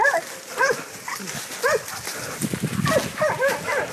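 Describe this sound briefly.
Catahoula hog dogs barking and yelping in high-pitched bursts.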